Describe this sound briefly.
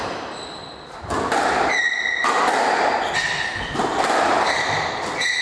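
Squash rally: a hard rubber squash ball struck by rackets and thudding off the front and side walls again and again, each hit ringing in the enclosed court, with short squeaks that fit shoes on the wooden court floor.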